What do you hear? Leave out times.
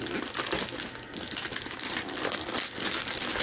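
Packaging crinkling and crackling as a cardboard subscription box is unwrapped by hand.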